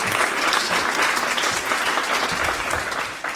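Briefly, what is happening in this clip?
A small audience applauding, many hands clapping at once.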